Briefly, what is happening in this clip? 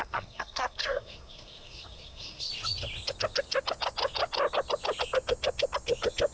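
A small forest animal's rapid chattering call.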